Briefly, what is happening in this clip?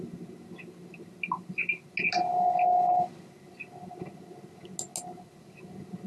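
A few faint, scattered clicks and small knocks.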